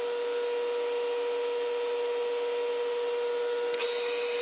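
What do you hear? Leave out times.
Small lathe running steadily with a constant motor whine, spinning a finely threaded brass rod.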